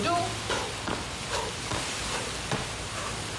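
Sneakers landing on asphalt in a series of forward broad jumps: four light, short thuds spread over about two seconds.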